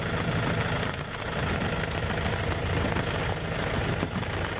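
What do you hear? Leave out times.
Jeep engine idling steadily.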